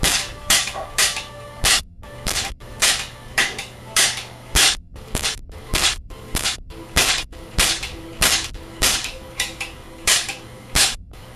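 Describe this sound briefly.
Orange plastic toy cap gun firing caps in rapid succession.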